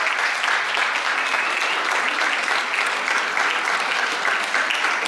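An audience clapping steadily, a dense applause of many hands.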